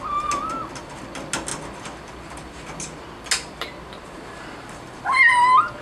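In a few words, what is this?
cat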